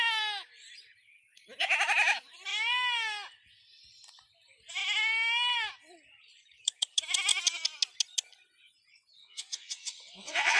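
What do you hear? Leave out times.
An animal bleating.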